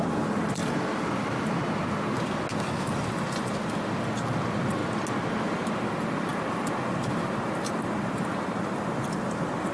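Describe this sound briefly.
Steady low road and engine noise inside a moving car's cabin.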